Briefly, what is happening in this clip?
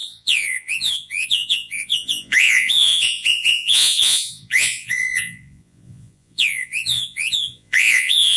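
Orange-headed thrush singing loudly in whistled, fast-changing phrases.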